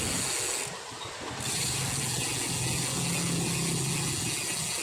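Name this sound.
wind noise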